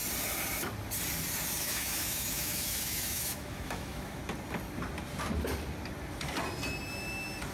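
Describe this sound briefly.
Die-casting machine at work: two long, loud hissing blasts of air, metal knocks and clanks from the mould.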